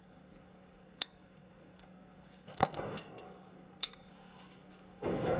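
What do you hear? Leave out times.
Hand tools working fine jewellery wire against a steel bar: small sharp metallic clicks and taps from plier jaws.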